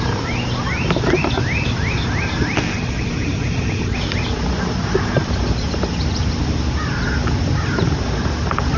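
A bird calls a quick run of about seven rising chirps about half a second in, over a steady low rumble with a faint hum.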